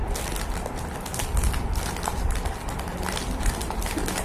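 Biscuit packet wrapper crinkling and crackling as it is handled, a dense run of short irregular rustles.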